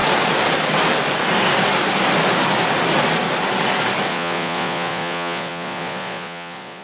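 Gravel tumbling inside a rusty steel aircraft fuel tank turned by an electric cement mixer, scouring the rust from inside the tank: a steady rushing rattle that fades out over the last two seconds.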